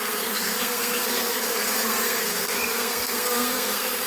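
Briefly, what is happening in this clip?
A swarm of honeybees buzzing, a steady dense hum of many wings close by.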